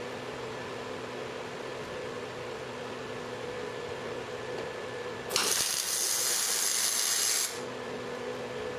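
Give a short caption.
MIG welding aluminium with a Lincoln Magnum 100SG spool gun: three bursts of arc crackle and hiss.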